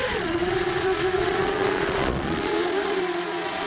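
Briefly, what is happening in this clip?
A small motor's steady whine, its pitch wavering up and down.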